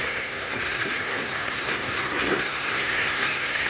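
Steady sizzle of washed, drained rice frying in a wok with cooked spice paste and vegetables, stirred with a wooden spatula. The rice is being fried before water is added, as for pulao.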